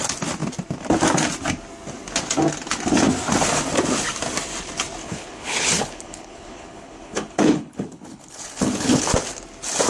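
Plastic bags and cardboard packaging rustling and crinkling as they are handled and pulled apart, with a sharp knock about three-quarters of the way through and a louder burst of crinkling near the end.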